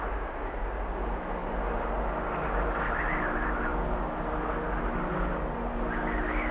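Freight train of covered coil cars rolling past: a steady rumble and rail noise from the wheels, with several steady ringing tones joining about half a second in and a higher ring rising twice.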